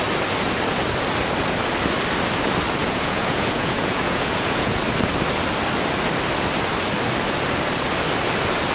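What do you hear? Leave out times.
Steady, even rushing noise with no bangs or bursts in it.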